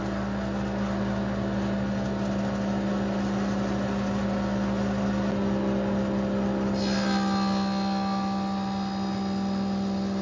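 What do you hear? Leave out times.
WoodMaster 25-inch molder/planer running steadily while it feeds and planes a wide live-edge oak slab: a loud, even machine hum with the cutting noise on top.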